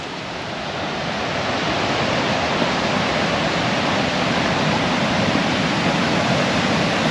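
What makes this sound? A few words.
river rapids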